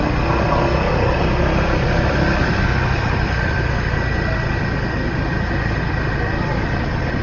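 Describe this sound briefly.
Small motorbike engine running steadily at low speed, heard from the rider's seat as an even low hum.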